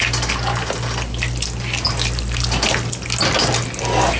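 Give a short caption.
A spoon stirring a thick, wet bean-and-corn soup in a pot: faint, irregular wet squelches and small scrapes against the pot, over a steady low hum.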